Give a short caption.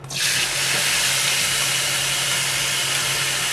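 A wet tomato-and-nut paste hitting hot refined oil in a kadai and sizzling loudly and steadily.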